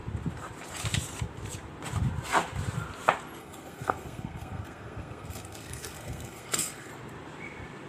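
Unpacking handling noises: cardboard packaging being shifted and rustled, with several short sharp clicks and knocks, the loudest about three seconds in.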